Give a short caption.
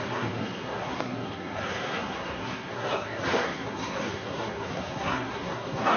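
Loaded coal hopper cars rolling past on steel wheels.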